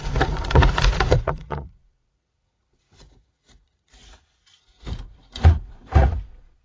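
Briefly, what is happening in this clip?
Dirt falling onto a coffin lid.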